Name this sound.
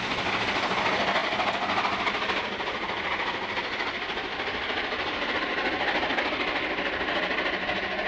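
steam train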